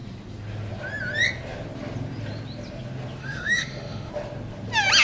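Alexandrine parakeets calling: two short rising calls, then a loud, longer call near the end.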